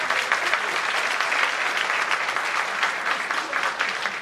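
Audience applauding: many hands clapping together in a dense patter that eases off slightly near the end.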